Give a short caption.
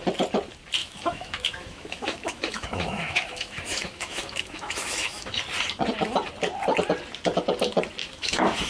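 Two people eating braised pork belly and rice with loud, wet chewing and lip-smacking, together with sharp clicks of chopsticks against the bowls.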